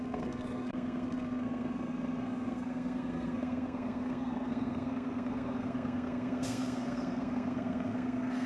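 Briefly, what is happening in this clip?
Alstom Citadis 302 tram approaching and passing close on its rails. It makes a steady electric hum, with faint whining tones from its motors rising in pitch.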